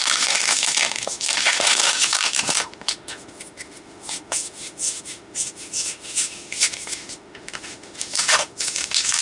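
Trading-card pack wrappers crinkling and tearing as packs are opened and handled: a busy crackling stretch of about three seconds, a quieter spell with a few light clicks, then more crinkling near the end.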